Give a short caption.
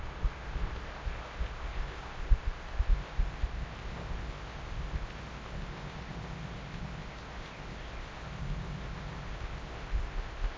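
Steady rushing of flowing water, like a shallow river running over rocks.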